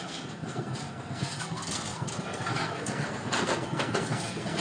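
Articulated city tram rolling past close by on street tracks: a steady rumble of steel wheels on rail with several short knocks, growing louder toward the end.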